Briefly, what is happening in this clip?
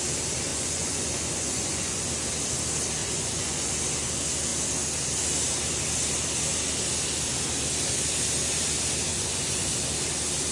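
Compressed-air gravity-feed spray gun hissing steadily as it sprays black base coat. The hiss starts abruptly as the trigger is pulled and holds without a break.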